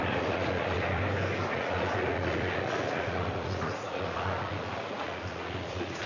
Soundscapes > Indoors
a recording from the top of a large shopping center. with lots of people moving around in the distance and foreground
people, general-noise